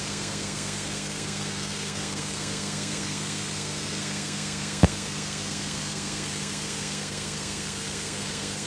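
Steady hiss with a low, even hum from an old videotape recording's soundtrack, and no clear game or crowd sound. About four and a half seconds in comes one sharp pop.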